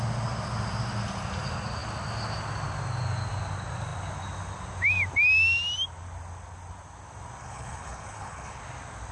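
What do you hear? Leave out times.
Outdoor night ambience.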